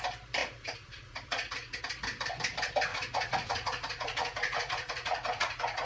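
Eggs and milk being beaten by hand: a rapid, even clicking of the utensil against the container, several strokes a second.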